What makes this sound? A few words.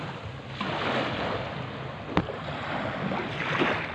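sea waves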